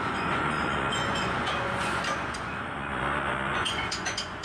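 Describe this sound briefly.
Valve repair workshop noise: a steady rumble with frequent sharp metallic taps and clinks, coming in quick runs, of tools working on metal valve parts.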